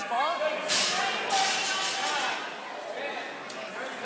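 Indistinct voices of spectators calling out in a large, echoing gym hall, with a short sharp noise about a second in.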